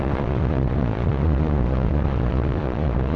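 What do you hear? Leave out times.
Steady wind rumble on the microphone of a 50cc Arora moped riding at road speed, mixed with the moped's running and tyre noise.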